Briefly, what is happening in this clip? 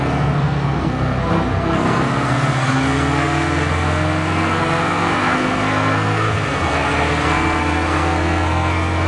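Camaro race car's engine heard from inside the cockpit, running loud and fairly steady at moderate revs, its pitch rising and falling gently with the throttle.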